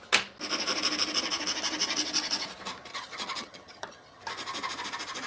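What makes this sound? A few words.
handsaw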